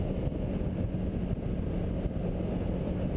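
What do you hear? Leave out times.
Suzuki DR650's single-cylinder four-stroke engine running at road speed, heard under heavy wind rush on the bike-mounted microphone.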